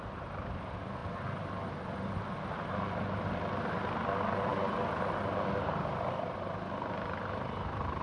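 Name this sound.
helicopter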